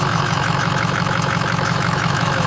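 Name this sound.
truck engine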